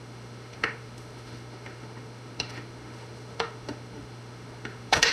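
Metal forceps clicking and scraping against a chainsaw's plastic fuel tank and housing while the old fuel line is worked out of the tank: a few light clicks, then a louder scraping rattle near the end, over a steady low hum.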